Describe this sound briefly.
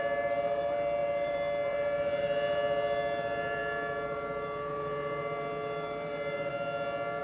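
Outdoor tornado warning sirens, a Federal Signal 3T22 and Whelen sirens, sounding a steady chord of several held notes that slowly swells and fades, heard from inside a parked car.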